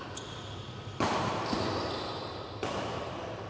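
Badminton rackets striking the shuttlecock during a rally: two sharp hits about a second and a half apart, each ringing on in the hall's echo.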